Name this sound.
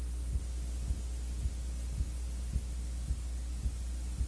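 electrical hum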